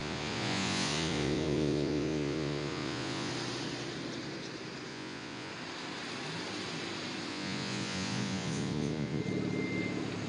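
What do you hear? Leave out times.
A procession of cars driving past one after another at cruising speed, among them a Mitsubishi Lancer Evolution and a Subaru Forester.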